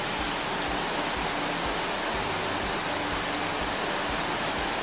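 Heavy tropical downpour: rain pouring down steadily in a dense, even hiss.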